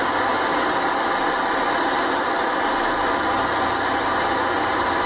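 Steady test noise played through the car's left-channel Gramond Classic Series mid-range and tweeter, so the system can be measured on an analyser for tuning. It is an even hiss with almost no low end, since only the mid-range and tweeter are playing.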